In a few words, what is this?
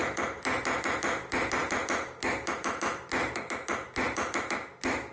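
metal tapping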